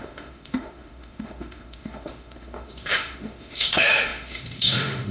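Close-up mouth sounds of a man eating and drinking: quiet chewing clicks at first, then a few louder sips and swallows of a fizzy soda in the last two seconds or so.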